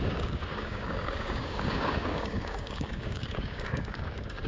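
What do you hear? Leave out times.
Mountain bike ridden along a dirt trail: wind buffeting the rider's camera microphone over tyre noise on dirt, with the bike's frame and drivetrain rattling throughout.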